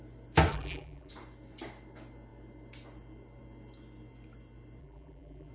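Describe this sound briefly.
Broth being ladled into a serving bowl.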